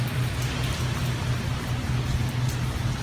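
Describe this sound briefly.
Steady hiss of light rain, with a few faint drop ticks, over a steady low hum.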